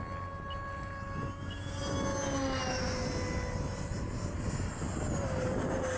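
Electric ducted-fan whine of a Freewing F-104 model jet flying past. It swells about one and a half seconds in, its pitch falls as it goes by, and it is loudest just before the end.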